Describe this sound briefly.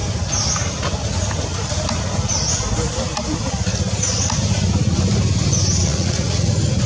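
Outdoor ambience.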